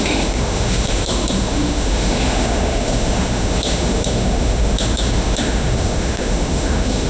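Several light, sharp clicks and taps at irregular times, the sharpest about six seconds in, over a faint steady low background hum.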